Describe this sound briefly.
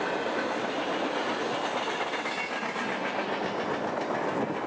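Freight train's boxcars rolling past on the rails.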